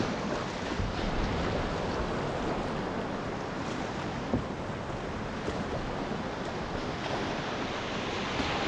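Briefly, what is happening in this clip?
Rushing whitewater of a swollen creek rapid: a loud, steady hiss and churn of water around the kayak, with occasional low thumps.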